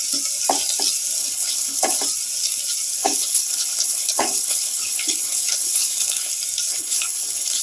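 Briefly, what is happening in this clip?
Sliced onions and shallots sizzling in oil in a pan while a spatula stirs and turns them, with irregular scrapes and taps of the spatula against the pan.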